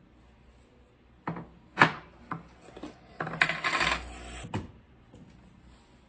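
Knocks and clinks of a metal espresso portafilter and a coffee can being handled on a tile countertop, the loudest knock about one and a half seconds in, then about a second of scraping and rattling that ends in a sharp click.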